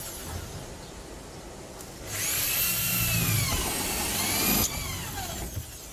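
Corded electric drill running for about two and a half seconds, starting about two seconds in, its pitch rising and falling as it drives a screw into a steel-faced EPS sandwich wall panel.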